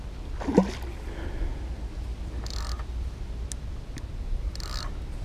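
A hooked carp splashing at the water's surface near the bank, two short splashes a couple of seconds apart. About a second in there is a brief squeak that falls in pitch.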